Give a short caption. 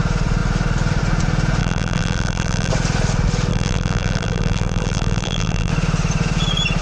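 Motorcycle engine running steadily at low speed, its low drone unchanged throughout.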